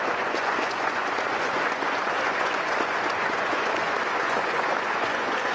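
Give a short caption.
Audience applauding in a concert hall.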